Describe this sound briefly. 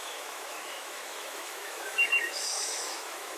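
Steady rush of a waterfall.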